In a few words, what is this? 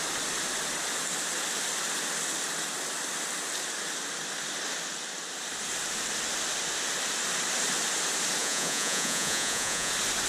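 rapids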